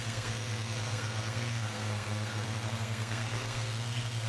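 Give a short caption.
Quadcopter's electric motors and propellers buzzing steadily in flight, heard loud and close from the camera on the quad itself.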